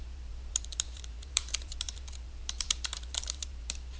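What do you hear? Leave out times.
Typing on a computer keyboard.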